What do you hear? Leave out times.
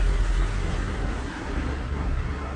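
A car passing on the street.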